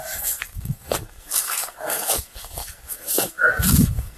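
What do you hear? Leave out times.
Footsteps rustling through dry grass and brush.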